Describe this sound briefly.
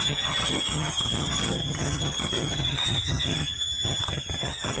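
Thunder Comet crackling fountain fireworks spraying sparks, with dense rapid crackling pops throughout.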